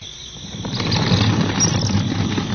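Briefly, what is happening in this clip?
Small electric motor of a miniature concrete mixer running, its drum turning with wet concrete inside, heard in several short clips separated by brief silent gaps, with high chirps now and then.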